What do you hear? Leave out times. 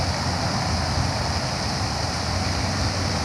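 Steady rushing hiss of water from large pond spray fountains, with wind rumbling on the microphone.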